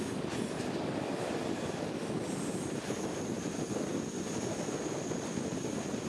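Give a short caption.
Passenger train running along the track with a steady rolling rumble.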